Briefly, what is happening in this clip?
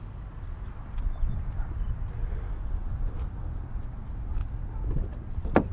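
Footsteps on asphalt over a steady low rumble.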